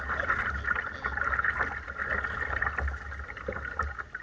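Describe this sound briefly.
Water sloshing and splashing against a plastic kayak's hull as it is paddled, picked up by a camera mounted on the bow, with a low rumble underneath.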